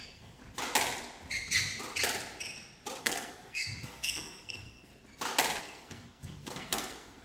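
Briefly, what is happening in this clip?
Squash rally.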